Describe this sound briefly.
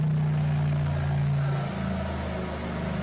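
Straight-piped Mercedes G63 AMG 5.5-litre biturbo V8, catalysts removed and running through an Akrapovic exhaust, held at steady raised revs.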